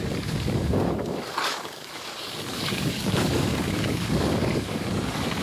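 Wind buffeting the microphone of a camera carried by a moving skier, a low rushing that swells and dips, with skis hissing and scraping over the snow.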